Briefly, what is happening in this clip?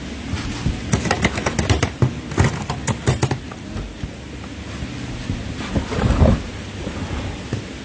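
Metal clicks and clacks of an aluminium Backcountry storage box's toggle latches and lid being worked open, in two quick clusters.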